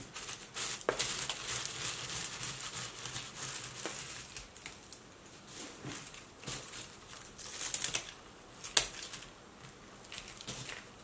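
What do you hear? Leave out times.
Dry, crusty Hoya curtisii leaves and stems rustling and crinkling as hands sort through the pot, with scattered small clicks.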